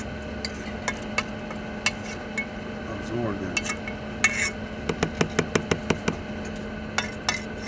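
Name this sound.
saucepan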